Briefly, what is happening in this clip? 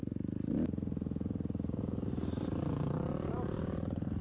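Vehicle engine running hard while being ridden, its pitch rising and falling as the throttle opens and closes.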